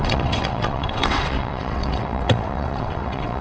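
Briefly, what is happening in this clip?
Plastic car trunk trim being handled and pressed into place: a few short sharp clicks and taps.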